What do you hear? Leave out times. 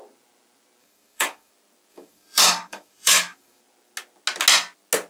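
Small magnetic balls clicking and snapping together as rows are pressed onto a slab of balls, in sharp separate clicks that come thick and fast in places.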